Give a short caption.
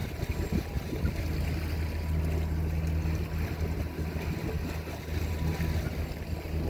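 A boat's engine running with a steady low drone, with water rushing past the hull as the boat moves through the sea.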